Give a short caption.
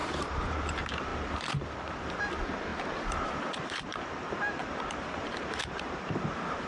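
Gear and shotgun handling.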